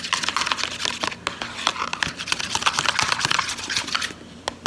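Plastic knife stirring and scraping thick soap-and-salt slime in a plastic bowl: a quick run of crackly scrapes, clicks and squelches that thins to a few scattered clicks about four seconds in.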